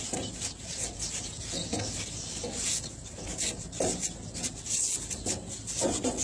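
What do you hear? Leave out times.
Irregular scuffs and short sharp sounds from a person shadow boxing, his footwork and moves close to the microphone, over a steady low hum.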